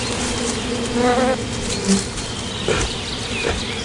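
A swarm of honeybees buzzing steadily around a log hive that a brown bear has broken open; the bees are roused to defend the colony. A few faint clicks sound through the buzz.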